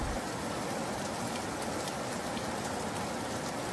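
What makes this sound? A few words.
thunderstorm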